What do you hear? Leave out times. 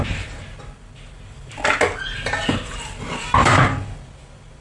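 A metal spoon clanking and scraping against a metal cooking pot in irregular knocks as cooked chicken and lentil mixture is scooped out into a plastic food-processor bowl.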